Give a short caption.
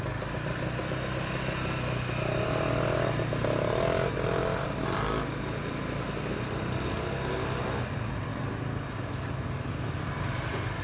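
Motorcycle engine running steadily while being ridden through traffic, its note rising and falling a little with the throttle.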